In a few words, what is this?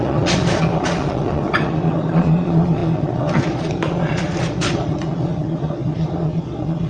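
tongs on steel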